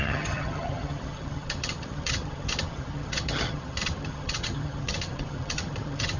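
A run of light, sharp clicks and taps, irregular at about two or three a second, starting a couple of seconds in: small plastic parts of a video recorder deck being handled.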